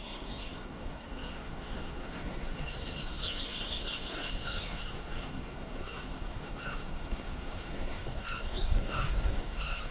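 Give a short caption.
Songbirds singing in the open air: a short chirp repeated over and over.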